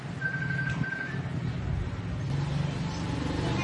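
A low engine hum, louder toward the end, with two short high beeps about half a second in.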